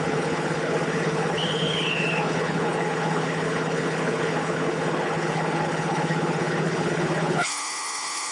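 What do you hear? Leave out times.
Passenger train locomotive running with a steady hum at a station.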